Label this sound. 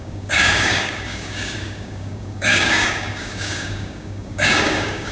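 breathing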